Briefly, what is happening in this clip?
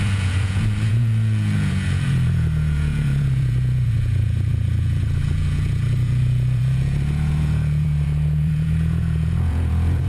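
Ducati Multistrada 1200's L-twin engine pulling along the road, heard from low on the front fork.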